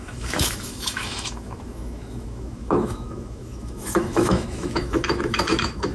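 GM TH400 direct clutch drum being worked down onto the gear train and sun gear shaft: faint metal-on-metal clicks and light rattles as its splines find engagement, in a quick irregular run from about three and a half seconds in. One sharp knock about two and a half seconds in.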